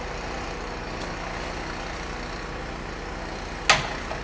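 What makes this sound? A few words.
CNC drill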